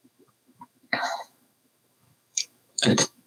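A single short, soft cough from a man about half a second in, in a quiet room; speech starts again near the end.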